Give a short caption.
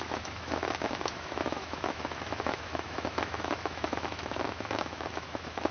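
Steady rain, many close drops striking a surface in a dense, even patter.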